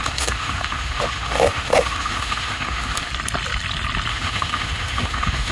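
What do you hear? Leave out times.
Wooden chopsticks working through freshly cooked rice in an aluminium pot over a wood fire, with a steady hiss and scattered small ticks.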